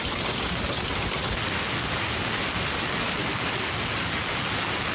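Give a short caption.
Heavy hailstorm: hailstones and rain pelting the ground in a dense, steady patter of countless small impacts.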